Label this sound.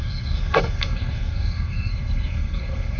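goose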